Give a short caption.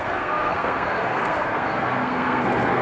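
Airbus A380 with four Rolls-Royce Trent 900 turbofans flying low on landing approach: a steady jet rumble with a faint high whine, growing louder as it comes closer.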